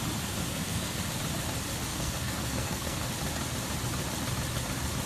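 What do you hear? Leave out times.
Grain bin unload auger and electric drag conveyor running, with shelled corn pouring into the auger tube: a loud, steady mechanical din with a low hum under a rushing hiss of grain.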